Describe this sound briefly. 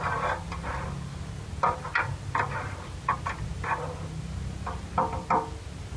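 Liquid splashing and dripping as a rusty steel knife blade is lifted out of a shallow steel soaking trough, with a few sharp metallic clinks and knocks as the blade strikes the trough.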